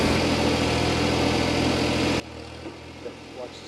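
Engine idling steadily, cutting off abruptly about two and a half seconds in and leaving only faint background sound.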